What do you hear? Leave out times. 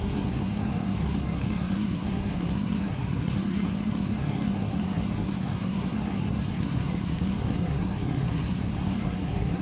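Portable fire pump engine running loudly and steadily.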